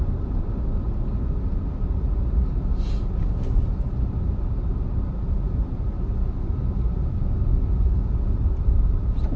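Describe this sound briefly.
Road noise heard from inside a moving car: a steady low rumble of tyres and engine.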